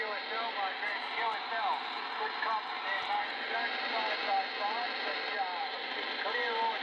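A distant station's voice coming in over a CB radio receiver, buried in steady static hiss: an 11-metre skip signal from Australia, which the operator calls a Q5 copy with a clean signal.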